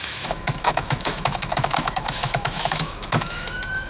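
Fingers typing on a laptop keyboard: a quick, irregular run of key clicks that ends on one harder keystroke. A rising wail begins about three seconds in.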